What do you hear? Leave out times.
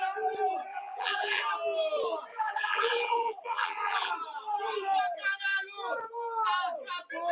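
A small group of men shouting and cheering excitedly together, celebrating a goal, with several loud voices overlapping throughout.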